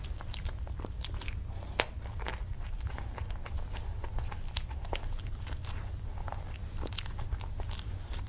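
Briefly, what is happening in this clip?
Close-miked mouth sounds of someone biting into and chewing cream puffs topped with cream and blueberries: irregular soft smacks and small crunches scattered throughout, over a steady low hum.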